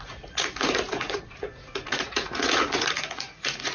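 Mouth sounds of chewing a soft, chewy fruit toffee: irregular small wet clicks and smacks.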